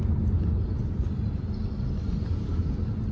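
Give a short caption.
Car driving, heard from inside the cabin: a steady low engine and road rumble.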